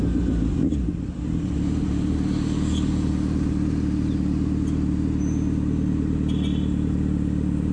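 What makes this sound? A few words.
motorcycle engine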